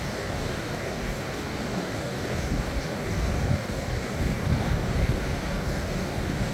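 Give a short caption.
Mountain stream rushing steadily over rocks and a small cascade into a pool.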